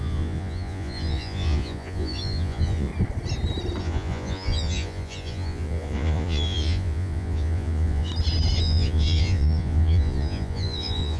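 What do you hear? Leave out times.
A large flock of feral pigeons and gulls feeding on the ground, with wings flapping as birds take off and land, and short high gull cries scattered throughout.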